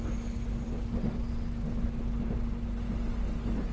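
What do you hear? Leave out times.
Steady low rumble of an electric airport train running, heard inside the passenger carriage, with a steady hum under it.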